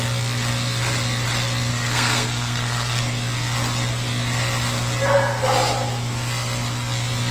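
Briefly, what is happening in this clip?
Electric pet clipper running with a steady hum as it shaves a matted cat's coat down to the skin. A few short higher-pitched sounds stand out over the hum.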